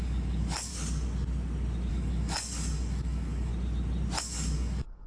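A golf driver striking the ball three times: sharp cracks about two seconds apart over a steady low rumble.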